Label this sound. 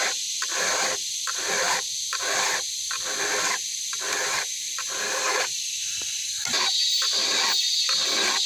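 chainsaw file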